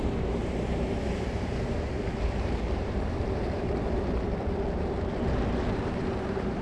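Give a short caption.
Wet city street ambience: car tyres hissing on rain-soaked pavement, swelling as several vehicles pass, over a low rumble of wind on the microphone.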